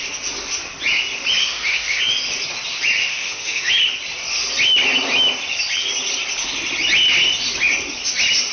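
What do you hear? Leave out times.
Budgerigars chattering: a dense, continuous stream of short chirps and warbles.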